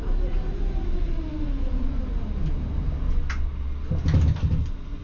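ČKD Tatra T6A5 tram running with a low rumble, its traction motors whining and falling in pitch as it slows. A loud clunking rattle comes about four seconds in.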